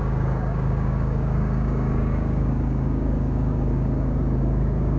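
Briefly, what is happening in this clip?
Motorboat engine running steadily under way, a loud even drone, with water rushing and splashing along the hull.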